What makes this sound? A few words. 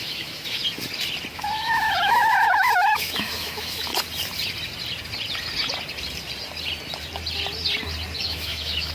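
chicken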